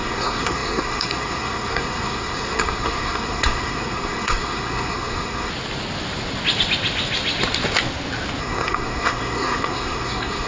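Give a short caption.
Scattered sharp clicks and knocks from gear and a rifle being handled in the back of an SUV.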